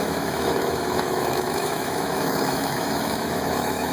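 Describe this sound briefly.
Several riding lawn mower engines running at once.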